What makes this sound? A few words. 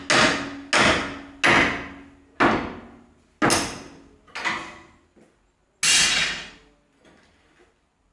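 hammer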